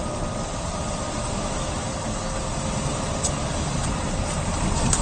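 Steady in-cab drone of a semi-truck cruising at highway speed: engine, tyre and wind noise. A couple of sharp clicks come near the end.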